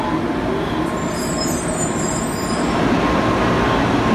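Shinkansen N700A bullet train pulling slowly out along the platform: a steady low rumble of the running train with a thin steady tone over it, growing louder about three seconds in as it gathers speed.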